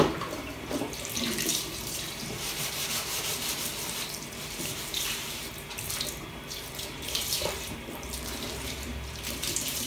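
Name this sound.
water tap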